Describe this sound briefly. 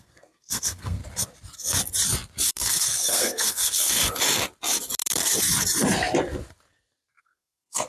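Pneumatic stapler and its air line.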